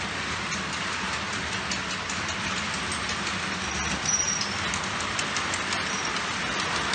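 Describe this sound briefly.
Model trains running on a layout: a steady rumble and rattle of wheels on metal track, with a faint motor hum underneath.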